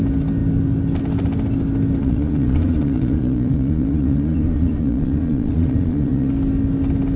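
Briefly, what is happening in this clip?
Airbus A330 jet engines running at low taxi power, heard from inside the passenger cabin as a steady low hum with a few held tones.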